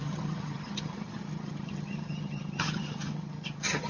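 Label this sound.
hum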